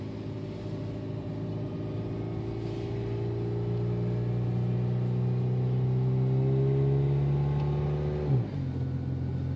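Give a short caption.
Car engine heard from inside the cabin while driving.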